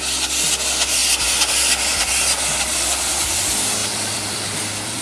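FS class 740 2-8-0 steam locomotive working past under steam: a quick, even rhythm of exhaust chuffs over a steady hiss and low rumble. Near the end the chuffs fade into hiss and the rumble of the train rolling by.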